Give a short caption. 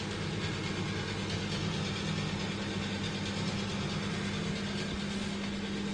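Small bathroom extractor fan running: a steady electric motor hum with an even hiss of moving air.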